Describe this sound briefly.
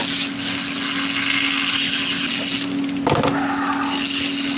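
Spinning reel being wound in spurts to bring in a hooked fish against a bent rod, a whirring that starts and stops, over a steady low hum.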